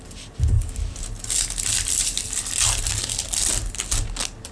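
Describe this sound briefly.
Foil wrapper of a 2024 Topps Series One baseball card pack being torn open and crinkled by hand.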